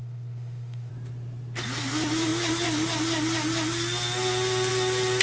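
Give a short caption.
Electric coffee grinder.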